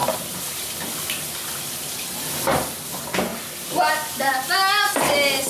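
Food sizzling in a pot on a gas stove, a steady hiss, with two knocks of cookware about two and a half seconds in. A woman's voice comes in near the end.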